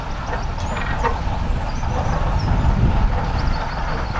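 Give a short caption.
Vulcan Foundry 0-4-0 diesel shunter running as it slowly moves a pair of 1959 London Underground tube cars along the track, a steady engine note over a low rumble, with a few brief high squeaks.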